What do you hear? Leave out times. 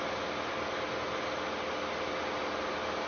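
Richpeace 20-head flat embroidery machine running at 1200 RPM: a loud, dense, steady mechanical clatter of many needle heads stitching at once, over a steady hum.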